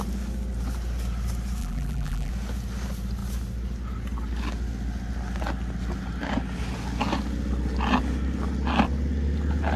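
A horse chewing hay close by: a run of evenly spaced crunches, about one every second, that starts about three and a half seconds in and grows louder. A steady low rumble underneath.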